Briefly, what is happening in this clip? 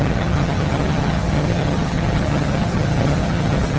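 Street ambience at a fire scene: a steady hum of idling heavy vehicle engines with faint voices.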